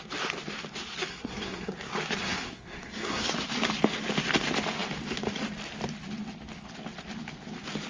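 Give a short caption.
Crinkling and rustling of a backpack's stiff grid fabric as hands work a stay into its pocket, made up of many irregular small clicks and scrapes.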